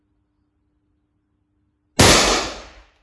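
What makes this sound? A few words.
rifle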